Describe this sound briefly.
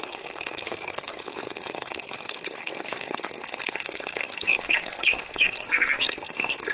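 Small bird chirping.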